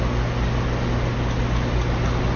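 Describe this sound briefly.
A steady hiss over a low hum, with no distinct sound standing out.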